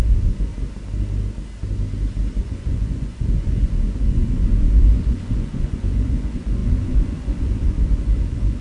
Buchforst, Köln, Deutschland - Cologne, Buchforststraße 102, movie set
Inside a small living room of a rentable flat during the shot of a movie. The voice of the editor and his time, then the silence of the team, while the actors perform the last take of the day. Finally the sound of the team applause.
soundmap nrw - social ambiences, art spaces and topographic field recordings
Deutschland, European Union, 11 July, 18:00